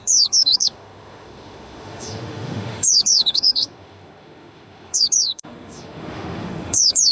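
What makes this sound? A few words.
white-eye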